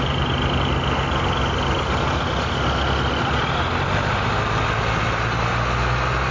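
Diesel tractor engines running hard and loud under heavy load as a tractor hauls a stuck, sugarcane-laden trolley out of mud.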